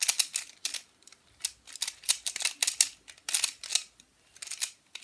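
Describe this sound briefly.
Quick clusters of sharp plastic clicks and clacks from a Pyraminx pyramid puzzle being turned by hand, bursts of fast moves separated by brief pauses.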